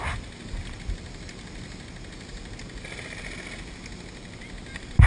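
A single sharp knock about five seconds in, with a few faint taps and rustles before it.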